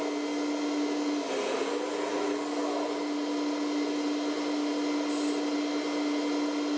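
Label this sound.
hydraulic pump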